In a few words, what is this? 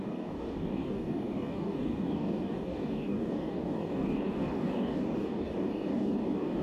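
passenger train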